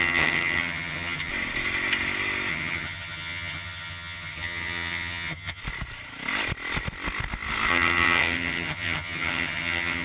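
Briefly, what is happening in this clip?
Honda motocross bike's engine revving up and falling back again and again as it is ridden on a dirt track, heard from on the bike. Sharp knocks and rattles come in clusters along the way.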